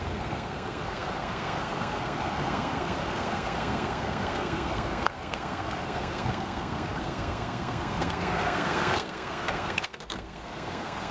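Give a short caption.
Heavy thunderstorm rain pouring steadily, a continuous rushing noise.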